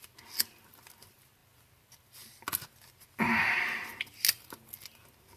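A few faint sharp clicks and snips of small hand tools being handled, with one louder breathy rush of sound about halfway through.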